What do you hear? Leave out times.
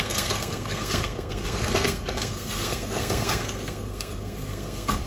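Pot of water and vegetables simmering on the stove.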